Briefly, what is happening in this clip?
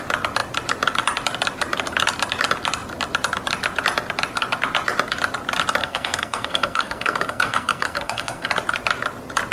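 Steady, fast typing on a Glorious GMMK Pro mechanical keyboard with an aluminum plate, Pinoko switches lubed with Krytox 205 and GMK keycaps.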